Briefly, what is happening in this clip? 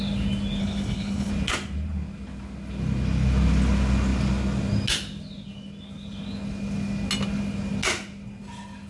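Cleaver strikes on a wooden chopping block: a few single sharp knocks.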